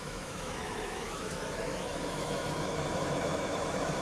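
Gas blowtorch burning with a steady hiss, its flame heating a fluxed copper pipe socket joint ahead of soldering. The hiss grows a little louder over the first second or two, then holds steady.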